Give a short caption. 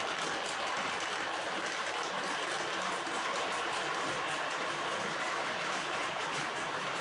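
Tri-ang Hornby M7 tank locomotive, a OO-scale model train, running with coaches on elevated track.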